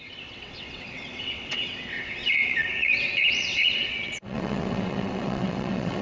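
Birds chirping and twittering in short gliding whistles, fading in and rising to several loud chirps. About four seconds in it cuts off abruptly and gives way to a steady outdoor background hum.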